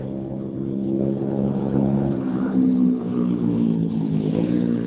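An engine running steadily nearby, its pitch shifting slightly about halfway through and again near the end.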